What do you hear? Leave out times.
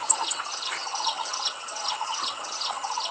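Small wild birds chirping in a few short runs of quick, high notes.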